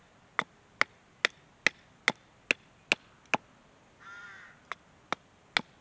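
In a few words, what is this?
hatchet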